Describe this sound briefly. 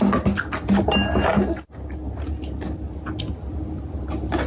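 Close-up eating sounds: chewing of kimchi and ramyeon.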